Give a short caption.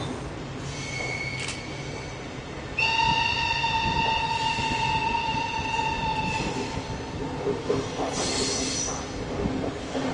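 A train moving along the track.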